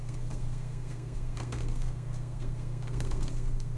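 Plastic corners of a Redi Cube twisty puzzle being turned by hand, giving a run of light, irregular clicks, over a steady low hum.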